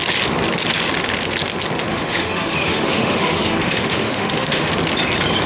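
Thin plastic food bags crinkling and rustling as they are handled and sauce is tipped out of one. Underneath is a loud, steady rushing noise.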